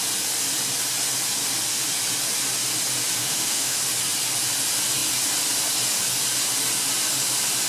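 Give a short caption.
Steady rain falling: an even hiss with no breaks or separate drops standing out.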